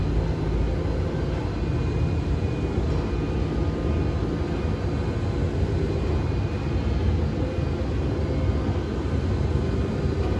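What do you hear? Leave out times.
Epson SureColor wide-format printer running as it prints vinyl wrap film, with its dryer fans: a steady, unbroken machine whir with faint high tones on top.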